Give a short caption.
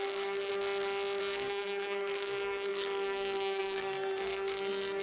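Aerobird 3 RC plane's electric motor and propeller, heard from a camera mounted on the wing. The whine winds down to a low hum.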